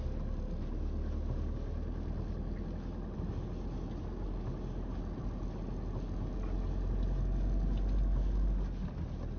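A utility vehicle's engine and cab rumble, heard from inside the cab as it drives off-road through long grass. The rumble grows a little louder about two-thirds of the way through, then drops back.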